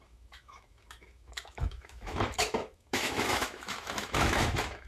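Packaging being handled and crinkling: scattered light clicks and rustles, then a denser crinkle starting about three seconds in and lasting about two seconds.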